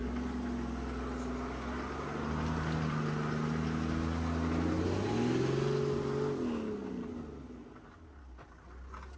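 Toyota Land Cruiser's engine under throttle off-road, heard from inside the cabin: the revs climb, peak past the middle, then drop back as the throttle is eased off.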